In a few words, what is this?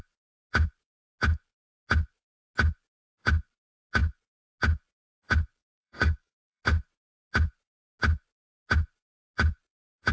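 beat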